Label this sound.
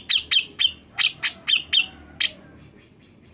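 bulbul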